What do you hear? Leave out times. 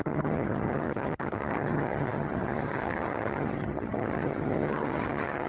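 Wind rushing over a helmet-mounted camera's microphone while skiing downhill, mixed with skis scraping and sliding on packed snow in surging turns.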